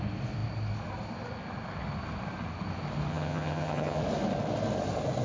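Old pickup truck's engine running as it drives slowly in, with the crunch of its tyres on gravel growing louder in the second half.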